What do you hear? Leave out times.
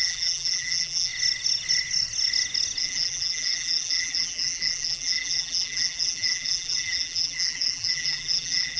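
Chorus of night insects calling together. A fast, steady, high trill is the loudest.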